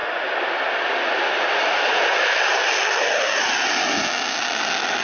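MiG-31 Foxhound's twin afterburning turbofan engines on takeoff, a steady jet roar. A whine within it falls in pitch from about three seconds in as the aircraft passes.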